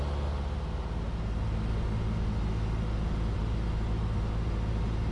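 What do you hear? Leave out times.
Piston engine and propeller of a light single-engine airplane droning steadily, heard inside the cockpit during approach and landing.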